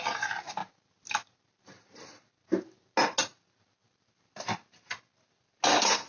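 A metal spoon stirring gravy in a metal pressure cooker, scraping the pot briefly, then a run of light clinks and knocks of kitchen utensils, the loudest pair near the end.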